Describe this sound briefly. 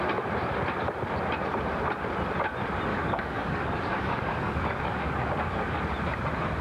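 A long train of coal wagons rolling past close by, their wheels clattering steadily over the rail joints.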